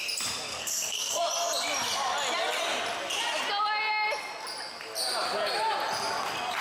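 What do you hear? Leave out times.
A basketball dribbling, and sneakers squeaking on a hardwood gym floor during play, with shouting voices ringing in a large gym.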